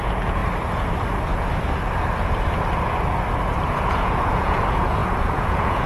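Steady, even noise of highway traffic, with a low rumble underneath.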